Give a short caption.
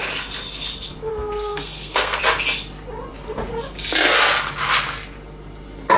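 Dishes and cat-food bowls clattering and clinking in several separate bursts as the cats' meal is got ready, with a few short cat meows between them.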